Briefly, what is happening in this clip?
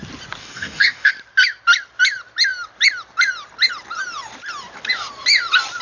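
Australian Cattle Dog puppies yipping and whining.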